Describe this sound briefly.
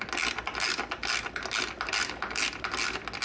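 Hand ratchet with a 10 mm socket loosening a bolt.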